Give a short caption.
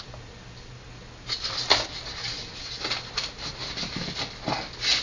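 Packaging being handled inside a cardboard box: a few sharp clicks.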